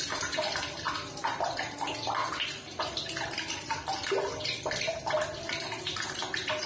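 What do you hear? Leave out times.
Running water splashing steadily at close range, full of small bubbling blips.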